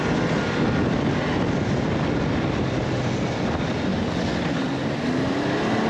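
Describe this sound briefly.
A vehicle's engine running during a ride, its pitch rising and falling several times as the revs change, under a steady loud rushing noise.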